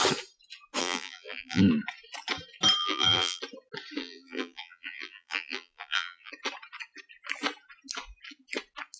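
A person slurping up a mouthful of yakisoba noodles, then chewing with a run of short, soft clicks; a couple of louder sounds come about two and a half seconds in.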